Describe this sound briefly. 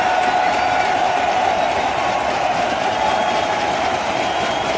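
Large arena crowd cheering and applauding between songs at a rock concert, a steady wash of noise with shrill whistles rising and falling over it.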